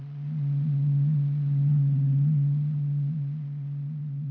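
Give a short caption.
Sonification of the Sun's internal sound waves measured by the SOHO probe, compressed into the audible range.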